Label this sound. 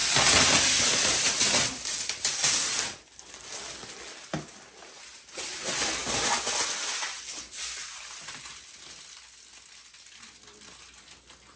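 plastic film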